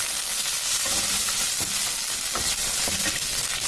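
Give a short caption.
Hot oil in a wok sizzling hard just after water has been poured onto the fried chillies and garlic, a steady hiss, with a spatula stirring through it.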